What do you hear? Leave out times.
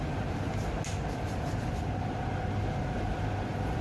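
Steady mechanical drone of running kitchen machinery, a low hum under a steady whine.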